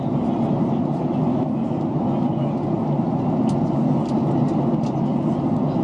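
Steady cabin noise of a jet airliner in flight: jet engine and airflow noise, a dense, even rumble, with a few faint ticks about three and a half to four and a half seconds in.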